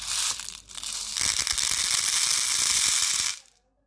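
Small silver balls poured from one plastic bowl into another, a dense pattering stream of many balls hitting the plastic and each other. A brief spill first, then a steady pour for about two and a half seconds that stops abruptly just before the end.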